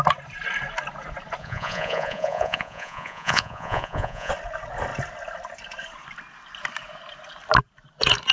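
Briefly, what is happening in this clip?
Swimming-pool water heard underwater through a GoPro.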